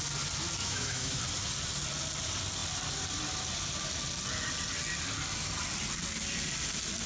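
Fajitas sizzling on a hot skillet, a steady hiss over a steady low background rumble.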